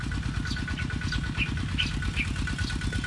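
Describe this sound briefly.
Kubota tractor engine running steadily under work, with an even firing beat and a thin steady whine above it; a few short high chirps sound now and then.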